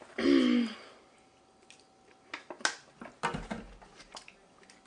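Eating sounds at a table: chewing, and a plastic fork clicking and scraping in an aluminium foil takeout tray, with a few sharp clicks and a dull knock around the middle. About half a second in there is a short, loud voiced sound.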